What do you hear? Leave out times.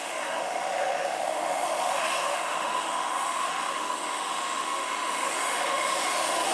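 Large electric RC scale helicopter (AH-1 Cobra model, 2.5 m rotor) flying: a steady whine of the electric drive and the swish of the rotor blades.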